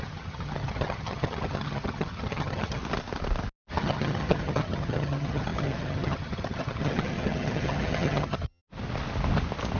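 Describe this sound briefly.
Steady rain pattering on a tarp, with small sharp clicks and pops from a wood fire burning under a mess tin.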